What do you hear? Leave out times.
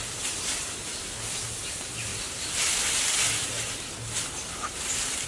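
Forest background sound: a steady high hiss with a few scattered bird calls and short clicks or rustles.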